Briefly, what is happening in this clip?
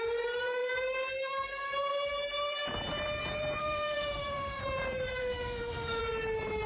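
Warning siren wailing in one slow cycle.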